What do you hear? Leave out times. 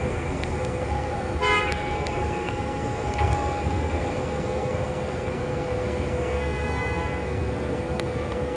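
Cabin noise inside a New Flyer XD40 diesel city bus in stop-and-go traffic: steady low engine and drivetrain rumble under a constant whine.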